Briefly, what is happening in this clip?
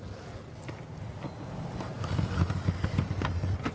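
Knife blade scoring a sheet of aluminium RV siding along a straightedge.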